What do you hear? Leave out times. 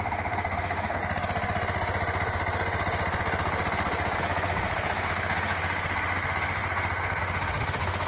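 Two-wheel walking tractor (power tiller) engine running steadily while it tills and furrows soil.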